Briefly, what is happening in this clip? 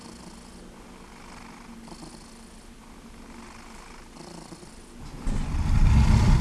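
Long-haired domestic cat purring steadily.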